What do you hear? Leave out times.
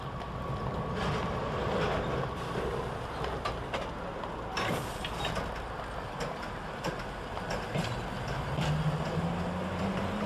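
London Underground Central line tube train of unpainted aluminium 1960s stock pulling out of the platform.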